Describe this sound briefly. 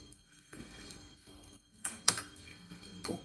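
Bowls knocking and clinking on a kitchen counter while soft fufu is handled and served by hand from a clay bowl into small ceramic bowls.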